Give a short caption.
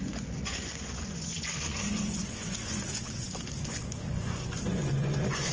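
Gritty, crumbly blocks being broken apart by hand and crumbling into a basin of water, with soft crackles and sloshing and splashing as the pieces and hands move through the water.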